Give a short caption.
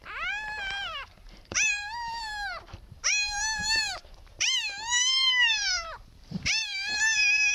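Newborn Siberian husky puppy crying.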